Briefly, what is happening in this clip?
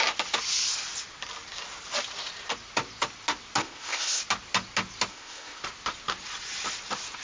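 Hand building work with tools: quick runs of sharp taps and clicks, alternating with stretches of scraping.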